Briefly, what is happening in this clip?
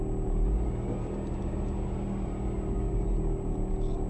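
Vehicle driving noise heard from inside the cab: steady engine and road rumble with a steady hum, and a thin high whine throughout.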